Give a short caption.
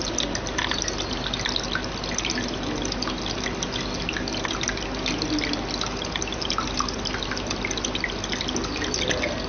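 Water trickling and splashing steadily down a small tabletop decorative waterfall fountain into its basin, full of fine drips.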